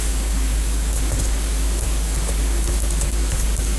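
A few scattered computer keyboard keystrokes, a password being typed, over a faint steady low hum.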